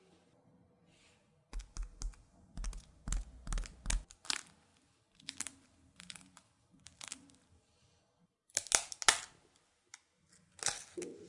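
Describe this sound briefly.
The crisp, caramelised top crust of a thousand-layer butter toast crackling and snapping in short clusters as fingers press and break it, sounding like the glassy sugar shell of tanghulu.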